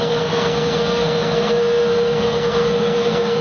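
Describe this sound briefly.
Sukhoi Superjet 100's twin PowerJet SaM146 turbofans running at taxi power as the jet rolls onto the runway: a loud, steady drone with one held mid-pitched hum over a low rumble.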